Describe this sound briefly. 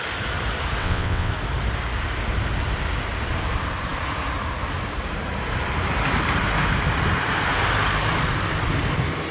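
Road traffic: cars driving past on a town road, a steady wash of engine and tyre noise.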